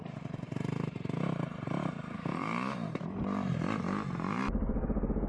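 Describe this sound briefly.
A KTM SX-F 250's single-cylinder four-stroke engine, fitted with an Akrapovič exhaust, revving up and down as the dirt bike is ridden, in several shots joined by abrupt cuts.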